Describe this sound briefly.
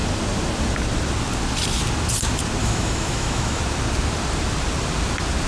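Steady background hiss, with a few small clicks.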